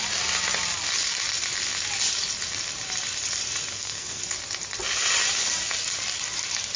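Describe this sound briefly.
Pork sizzling on a wire grill over glowing charcoal.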